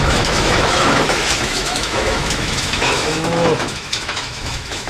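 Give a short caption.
A corrugated steel garage roller door is lifted open by hand, its metal slats rattling loudly as the curtain rolls up.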